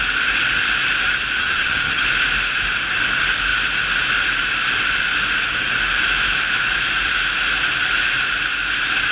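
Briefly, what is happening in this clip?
Motorcycle at steady cruising speed, heard as a constant rush of wind on the microphone over the running engine.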